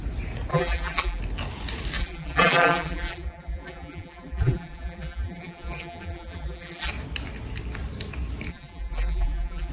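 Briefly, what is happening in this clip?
A macaque eating watermelon, its chewing heard as many small scattered clicks.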